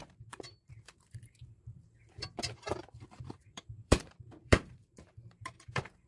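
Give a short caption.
Knife chopping through a pig head on a wooden stump block: about a dozen sharp chops at uneven intervals, with scraping and slicing through meat and bone between them.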